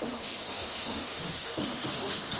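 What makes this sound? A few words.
water tap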